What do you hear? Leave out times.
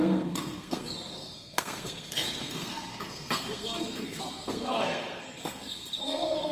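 Badminton racket strikes on a shuttlecock during doubles play: short sharp hits come irregularly throughout, echoing in a large hall, with voices of people talking in the background.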